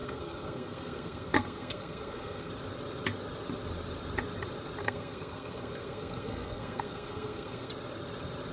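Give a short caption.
Steady whirring background hum, with scattered small clicks and rustles from hands handling a plastic toy leg and white electrical tape.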